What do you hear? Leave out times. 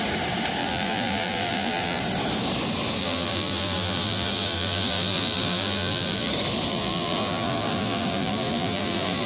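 Steady drone of a high-wing light aircraft's propeller engine mixed with rushing air, heard inside the cabin in flight.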